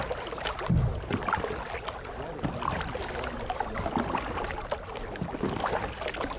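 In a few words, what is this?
kayak paddling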